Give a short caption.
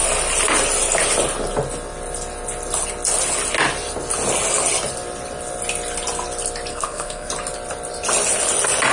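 Toy sink's battery water pump humming while water runs from its plastic faucet into the basin, with occasional clicks and taps as toy food and ducks are handled.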